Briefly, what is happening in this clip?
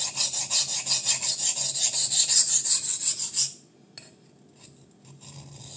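Steel blade of a Kizer Fighter folding knife (154CM steel) rubbed rapidly back and forth on a well-worn DMT Extra Coarse diamond sharpening plate: a fast, rhythmic scraping rasp in two long runs with lighter strokes between them.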